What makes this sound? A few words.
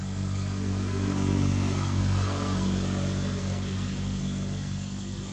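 vehicle engine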